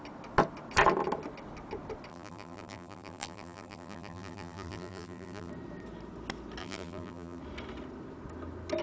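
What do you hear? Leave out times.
German mantel clock's movement ticking steadily, with handling noise from hands on the clock and its pendulum.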